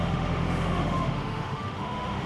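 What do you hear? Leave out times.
LS XR4040 compact tractor's diesel engine running steadily as the tractor moves its loaded front-loader bucket, with a thin beeping tone coming and going.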